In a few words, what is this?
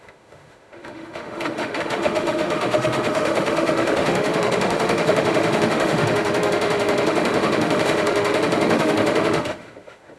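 sewing machine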